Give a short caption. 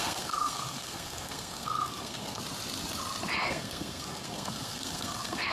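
Chopped red onions sizzling in hot oil in an aluminium kadai, the sizzle slowly dying down as they settle.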